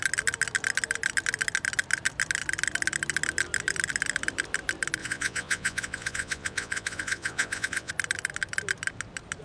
Tehran Province, Tehran, Enghelab, St, Tehran University - BRT 1, Iran - Toy seller